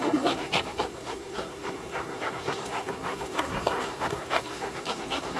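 Alaskan malamute puppy chewing a raw meaty bone, with irregular crunches and cracks as its teeth work the bone, and panting between bites.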